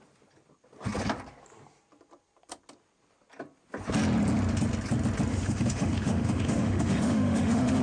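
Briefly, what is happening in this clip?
Buran 640 snowmobile's two-cylinder two-stroke engine, started cold on the choke. A few short knocks and one brief rasp are heard first.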